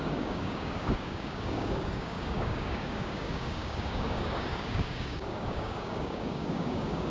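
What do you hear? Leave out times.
Ocean surf breaking and churning against the foot of sea cliffs, a steady rushing wash, with wind buffeting the microphone.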